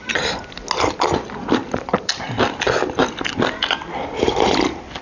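Eating bone soup from a glass bowl: slurping sips, chewing, and a metal spoon clicking against the glass, in short irregular bursts.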